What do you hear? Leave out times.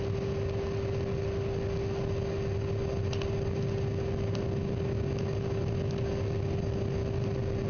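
Drum furnace burning garden waste under forced draught from a vacuum-cleaner blower: a steady low rumble of fire with one steady tone held throughout, and a few faint crackles.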